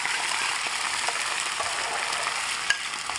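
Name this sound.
frying pan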